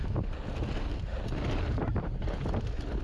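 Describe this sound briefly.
Wind buffeting a mountain-bike camera's microphone, with the bike rattling and knocking over a rough trail.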